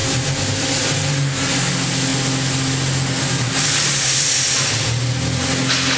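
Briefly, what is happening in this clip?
Daewoo Puma 2000SY CNC turning center running with a steady machine hum that shifts in pitch as the tool turret is jogged along its axes.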